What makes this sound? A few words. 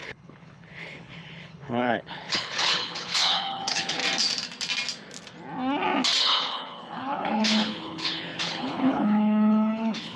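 cattle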